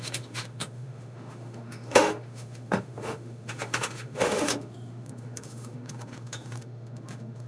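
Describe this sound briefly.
Steel CV-joint axle shaft and joint piece being handled and set down, with sharp metal clinks and knocks and two longer clattering rattles, over a steady low hum.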